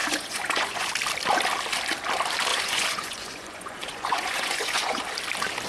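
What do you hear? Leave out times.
Water splashing and sloshing in irregular surges, with several louder splashes.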